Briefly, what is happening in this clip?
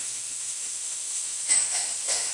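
Vegetables sizzling in a frying pan as they are stirred.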